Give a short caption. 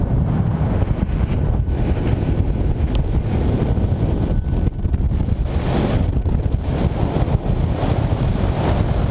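Wind rushing over the microphone of a camera on a paraglider in flight: a loud, steady, low buffeting.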